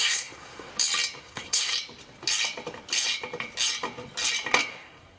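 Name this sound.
ratchet wrench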